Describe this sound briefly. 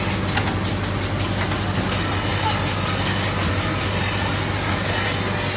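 Automatic melamine crockery grinding machine running: a steady low motor hum under a dense grinding and dust-extraction noise, with a few sharp clicks from the mechanism.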